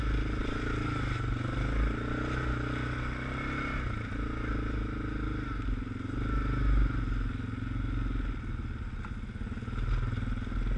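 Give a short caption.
A quad ATV's engine running steadily under load in low-range gear as it crawls along a slushy, muddy trail.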